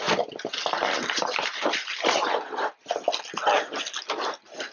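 Hands rummaging through a cardboard box full of foam packing peanuts, a dense run of irregular rustles and scrapes as the foam pieces are shuffled against each other and the box, with a brief pause about three seconds in.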